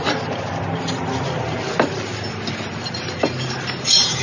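Hands handling a cut-open Yamaha R6 stock muffler: the packing rustles and scrapes as it is pulled off the perforated core, with three sharp clicks along the way.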